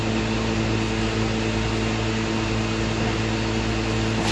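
Steady electrical hum over a faint hiss of room noise, with one faint tick near the end.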